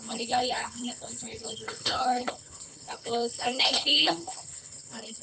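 A woman talking over a steady, high-pitched drone of crickets.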